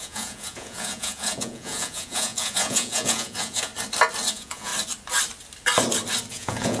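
Gritty scraping in quick, repeated strokes as old grime is scrubbed out of the inside of a 1941 South Bend 13-inch lathe's cast gear-train cover. There are a couple of heavier scrapes or knocks near the end.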